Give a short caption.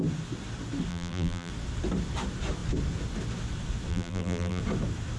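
Wooden canoe yoke knocking against the canoe's gunwales and hull as it is set in place for a test fit: several separate knocks, over a steady low rumble.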